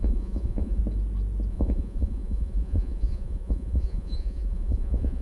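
Dry-erase marker writing on a whiteboard: a string of short, irregular scratches and taps as the letters are drawn, over a steady low hum.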